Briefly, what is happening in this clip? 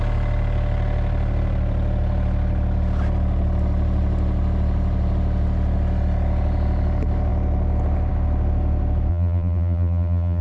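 John Deere 1445 front-mount mower's three-cylinder diesel engine running steadily.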